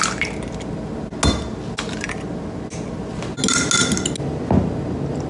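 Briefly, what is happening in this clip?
Clinks and knocks of a fork and a glass measuring cup.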